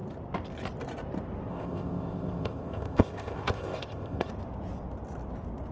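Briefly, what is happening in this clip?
Hard small wheels rolling over rough concrete pavement: a steady rumble with sharp clicks and knocks scattered through it.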